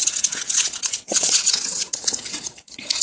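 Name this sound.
plastic wrapping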